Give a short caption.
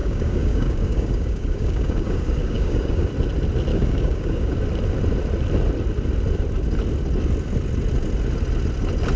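Engine of a small three-wheeled cyclecar running steadily at low road speed, picked up by a camera mounted on the car itself.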